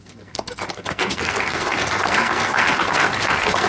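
Audience applauding, starting about half a second in and building within a second to steady clapping.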